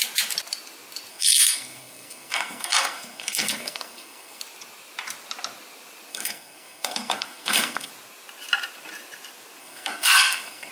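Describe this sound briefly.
Plastic building bricks clicking and snapping together as toy pieces are handled and pressed onto a model, in irregular single clicks and quick clusters.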